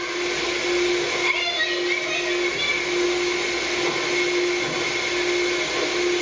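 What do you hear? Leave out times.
Steady motor-driven whirring drone with a constant hum, the sound of the electric air blower that keeps an inflatable bounce floor inflated.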